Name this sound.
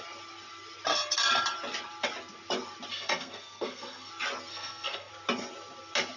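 spatula and pan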